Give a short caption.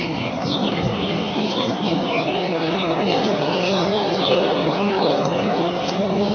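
Many small birds chirping and twittering continuously over a steady background rush, with a faint low hum underneath.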